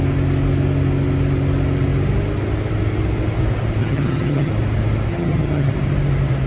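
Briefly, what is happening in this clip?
Car engine and road noise heard from inside the cabin while driving.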